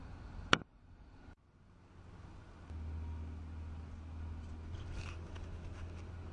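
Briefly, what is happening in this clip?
A passenger van's engine and road noise, heard from inside the cabin while driving.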